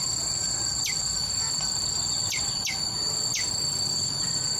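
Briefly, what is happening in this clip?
A steady, high-pitched drone of insects.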